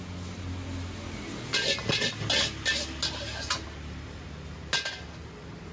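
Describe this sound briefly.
Long-handled steel wok spatula scraping and clanking against a carbon-steel wok as a stir-fry is scooped out and the wok is worked, in several clusters of sharp metal knocks, over a steady low rumble.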